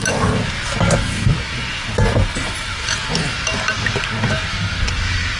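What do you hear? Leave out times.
Metal spoon stirring a spiced sauce in a ceramic bowl.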